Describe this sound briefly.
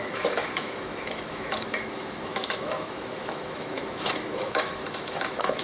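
A small dog licking and chewing the last of her food from a stainless steel bowl, her tongue and teeth clinking against the metal in irregular sharp clicks.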